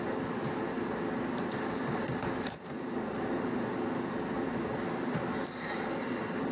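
Computer keyboard keys clicking in two short runs of typing, over a steady low hum.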